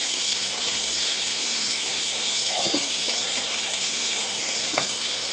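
Butter and ghee sizzling steadily as they melt and bubble in a hot kadai, with a couple of faint pops about three and five seconds in.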